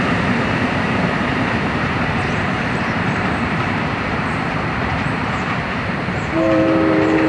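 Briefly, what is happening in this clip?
NJ Transit commuter train of bilevel coaches passing close at speed.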